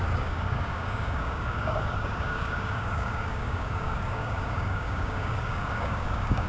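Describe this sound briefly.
Steady low rumble with a hiss over it, outdoor background noise, broken by a couple of faint clicks.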